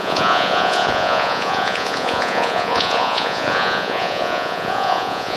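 Hubbub of many people talking and calling out at once in a large sports hall, with a few sharp knocks among the voices.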